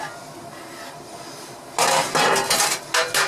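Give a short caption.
Stainless steel tray and metal tongs clattering as they are set down.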